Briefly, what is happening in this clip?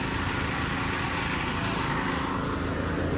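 A small engine running steadily, a continuous hum that holds the same level throughout.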